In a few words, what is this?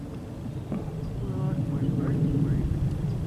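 voice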